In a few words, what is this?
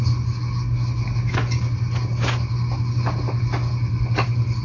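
kitten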